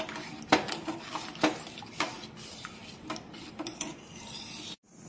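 Steel spoon stirring hot milk in a stainless steel pan, scraping and clinking against the bottom and sides about every half second. The milk is kept moving so it doesn't stick to the bottom. The sound cuts off suddenly about five seconds in.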